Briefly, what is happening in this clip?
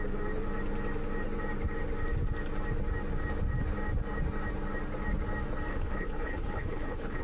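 TOS milling machine running with a steady machine whine as the table rapid-feeds the Volvo six-cylinder head under the spinning face cutter, which is missing the surface and not cutting because the head is warped.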